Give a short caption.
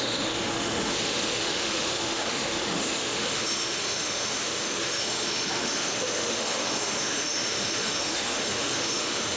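Plywood double-sizing (DD) saw line running: saw motors and blades give a steady, dense whine and rush.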